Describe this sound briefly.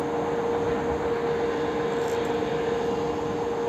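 Cabin noise of a moving electric commuter train: a steady running rumble with a constant hum tone and a fainter tone that pulses on and off regularly.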